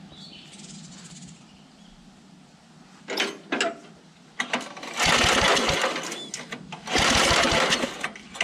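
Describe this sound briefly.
8 hp Briggs & Stratton single-cylinder engine being pull-started by its recoil starter.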